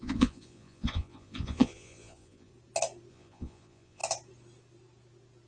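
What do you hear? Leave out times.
Computer mouse clicks.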